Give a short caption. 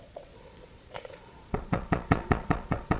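A silicone spatula scraping and clicking faintly against a peanut butter jar.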